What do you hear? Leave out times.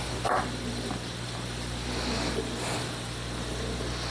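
A knife cutting broccoli florets on a plastic cutting board: scattered sharp knocks of the blade on the board.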